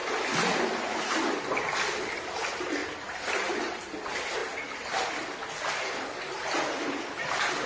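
Steady sloshing splashes, about two a second, of someone wading through floodwater that covers a house's floors.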